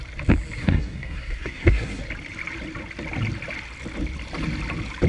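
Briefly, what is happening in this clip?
Wind buffeting a deck-mounted camera's microphone over water rushing and slapping against a small sailing dinghy's hull as it sails through chop, with irregular knocks.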